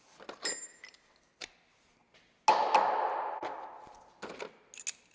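Metal clinks and clatter of a new pneumatic air hammer and its chisel bits being handled and fitted together. A bright ringing metallic ding comes about a second in. Near the middle there is a louder sudden clatter that fades over about a second and a half, followed by a few lighter clicks.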